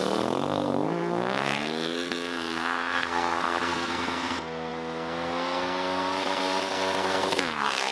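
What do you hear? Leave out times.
Yamaha Ténéré 700's parallel-twin engine revving hard under acceleration, its pitch climbing through each gear and dropping at every shift, over several passes.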